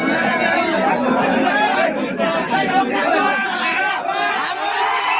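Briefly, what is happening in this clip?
A large crowd of students shouting and talking at once, many voices overlapping without a break.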